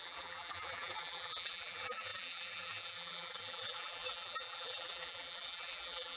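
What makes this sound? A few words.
powder coating gun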